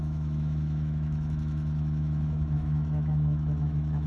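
Riding rice transplanter's engine running with a steady hum as the machine plants rice seedlings.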